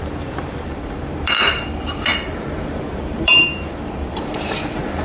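Kitchenware clinking: a ceramic plate set down on a stone counter and a utensil knocking against a stainless steel cooking pot. Three sharp clinks about a second apart, the last ringing briefly.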